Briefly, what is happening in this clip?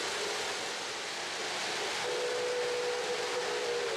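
O-gauge model trains running on three-rail track, a steady rolling noise.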